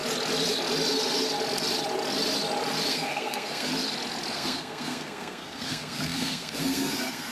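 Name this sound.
car engine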